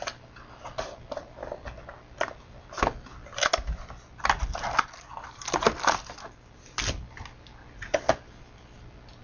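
Trading-card box and packs being handled and opened by hand: an irregular run of sharp crackles, scrapes and taps of cardboard and wrapper, busiest in the middle stretch.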